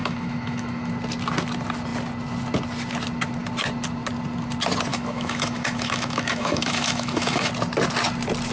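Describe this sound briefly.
Handling of a cardboard box and plastic-wrapped packaging.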